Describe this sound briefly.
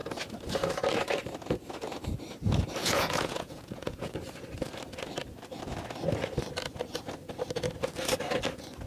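Rubber glazing strip being pressed and worked around the edge of a pane of glass on a wooden workbench: rubbing and crinkling handling sounds.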